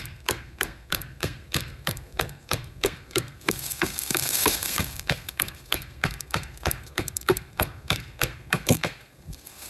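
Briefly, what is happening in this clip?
Hafted stone axe chopping into the trunk of a small black walnut sapling.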